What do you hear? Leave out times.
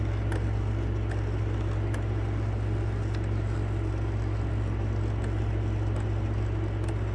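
Brother ScanNCut cutting machine running a cut: its motors whir steadily over a constant low hum as the blade carriage and mat move, with faint ticking and two brief higher, louder whirs along the way.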